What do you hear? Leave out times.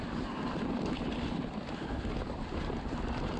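Riding noise from an electric full-suspension mountain bike on a downhill trail: wind buffeting the action-camera microphone, with frequent knocks and rattles from the bike.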